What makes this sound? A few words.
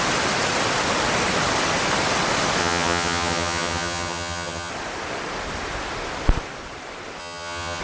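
waterfall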